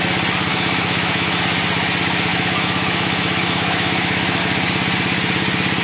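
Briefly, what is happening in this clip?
Band sawmill running steadily as pine logs are fed through and sawn into slabs: a constant machine hum with a broad hiss over it, unchanging throughout.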